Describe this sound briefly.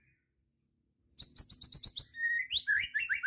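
White-rumped shama (murai batu) singing loudly in separate phrases with short pauses between them. The phrases mix fast ticking trills, down-slurred whistles, a run of repeated notes and a few longer held notes.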